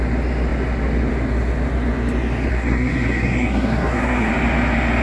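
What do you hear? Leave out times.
Bilevel commuter train pulling into a station platform, its wheels squealing in several high, steady tones as it brakes, with a few light wheel clicks.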